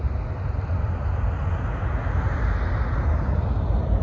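Distant Boeing 777-300ER jet airliner on final approach: a steady jet roar that slowly grows louder over a heavy low rumble.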